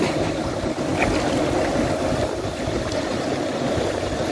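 Motorboat engine running steadily.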